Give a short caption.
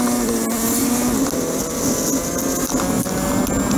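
Motorcycle engine running steadily at road speed, with a few sharp clicks and rubs from a fabric vest pressed against the camera.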